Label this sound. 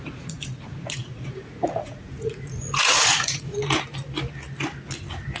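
chewing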